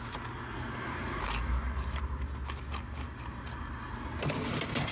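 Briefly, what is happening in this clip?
Metal lock hardware and packaging rattling and clinking as a tool chest drawer of lock parts is rummaged through, with scattered sharp knocks, over a steady low rumble.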